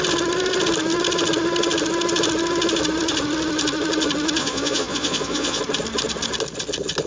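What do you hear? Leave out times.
Grundig CB 100/E cassette tape drive fast-winding an opened cassette: a motor whine that wavers up and down in pitch, the wavers coming quicker as it goes.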